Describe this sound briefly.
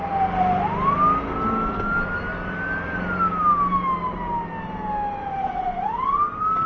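Fire-rescue vehicle's siren on wail, heard from inside the vehicle.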